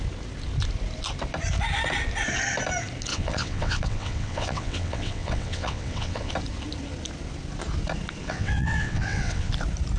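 A rooster crows once, about one and a half seconds in, the call lasting over a second. A shorter chicken call follows near the end. Soft clicks and taps of fingers mixing rice on a metal plate run throughout.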